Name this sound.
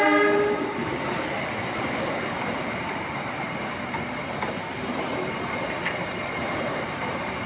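train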